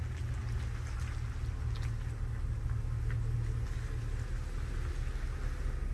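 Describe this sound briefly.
Pickup truck's engine idling with a steady low rumble, with irregular footsteps scuffing on packed snow and slush.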